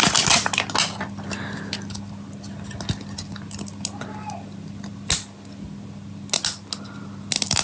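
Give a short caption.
Plastic wrapping being torn and crinkled off a toy capsule, in irregular crackly bursts with pauses between them.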